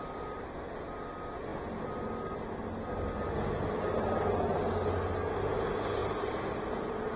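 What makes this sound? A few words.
heavy machinery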